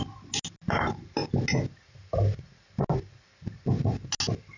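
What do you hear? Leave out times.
Wooden spoon knocking and scraping peeled shrimp out of a plastic strainer into a metal pan: a run of irregular light knocks and clinks.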